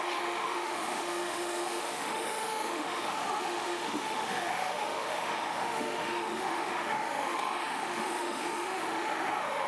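Electric gear motor driving the vertical stirrer of a stainless steel jacketed cooking pot, running steadily with a constant hum and several steady whining tones.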